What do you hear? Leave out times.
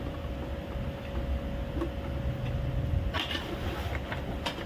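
Scattered sharp clicks and taps of hands and a screwdriver working screws and plastic parts on an Epson L3210 inkjet printer's casing.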